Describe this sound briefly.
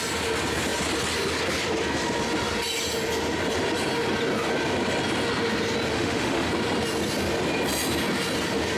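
Freight train of covered hopper cars rolling past at close range: steady rumble of steel wheels on rail with clickety-clack over the rail joints. High wheel squeal comes and goes over it.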